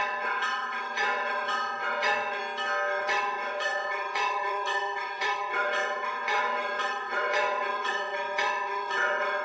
Epar.Od. Triantarou-Falatadou, Tinos, Greece - bell ringing